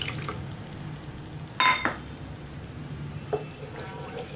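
Tamarind water pouring into a pan of tomato masala trails off at the start. Just before two seconds in, a single loud ringing clink of a metal utensil against cookware is the loudest sound. A spatula then starts stirring the sauce, with a light knock against the pan.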